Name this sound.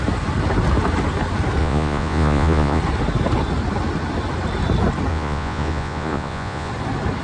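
wind noise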